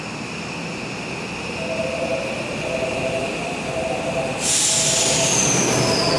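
Tokyo Metro 9000 series electric train pulling out and picking up speed, its running noise growing louder. About four and a half seconds in, a high hiss sets in along with a whine that falls in pitch.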